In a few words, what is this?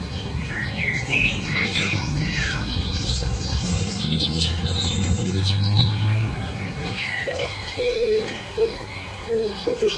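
songbirds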